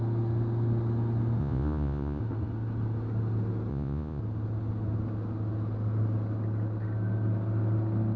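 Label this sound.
car engine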